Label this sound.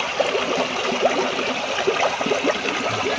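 stream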